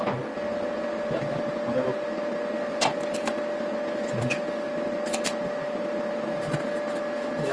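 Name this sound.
workshop noise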